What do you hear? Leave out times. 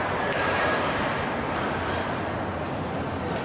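Ice hockey rink sound during play: spectators shouting and calling out over a steady din. Stick, puck and board hits give scattered thumps and slams.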